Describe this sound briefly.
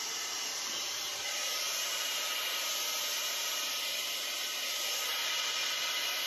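Handheld hair dryer blowing on its low speed: a steady rush of air with a faint fan whine.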